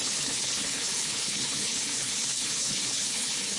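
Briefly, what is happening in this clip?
Breaded chicken deep-frying in hot sunflower oil in an iron wok: a steady sizzle with sharp crackling pops.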